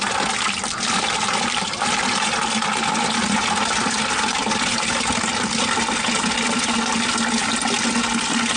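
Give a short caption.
Water running and splashing steadily.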